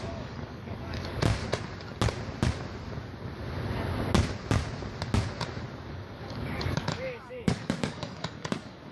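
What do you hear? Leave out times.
Aerial fireworks display.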